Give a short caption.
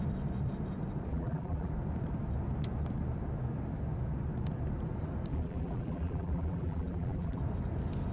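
A 2005 Ford Explorer Sport Trac driving on a wet road, heard from inside the cab: a steady low rumble of engine and tyre noise.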